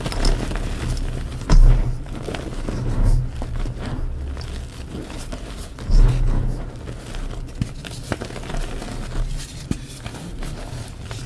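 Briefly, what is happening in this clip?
Reformed gym chalk block being crushed and crumbled by hand into a metal bowl of loose chalk powder: a steady crackly crumbling, broken by about five louder crunches as chunks break apart.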